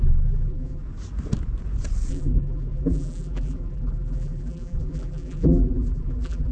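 Handling noise from hand-sewing a fabric lining with needle and thread: soft rustling of cloth and light clicks, with one dull knock about five and a half seconds in.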